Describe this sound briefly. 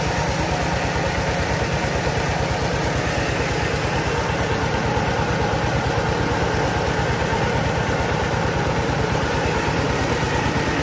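Engine-driven mobile rice mill running steadily: the engine and the turning huller and polisher drone evenly while milled grain runs through the machine.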